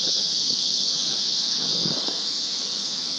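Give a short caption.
Loud, steady, high-pitched drone of calling insects.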